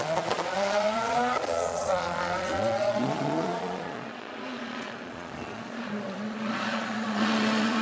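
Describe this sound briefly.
Rally hatchback engines revving hard on a hillclimb, the note climbing in pitch and dropping back again and again through gear changes and as they brake for the hairpins.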